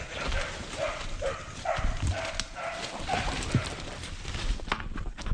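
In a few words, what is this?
dog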